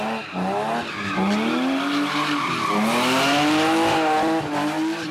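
Car engine revving up and down in long rising-and-falling sweeps, with tyre squeal over it, as the car slides through a drift.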